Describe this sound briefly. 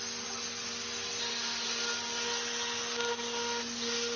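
CNC router running.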